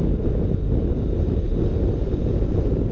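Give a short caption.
Loud, steady wind rush buffeting the microphone of a helmet camera on a Yamaha NMAX scooter riding at road speed, with the scooter's running and road noise mixed into the low rumble.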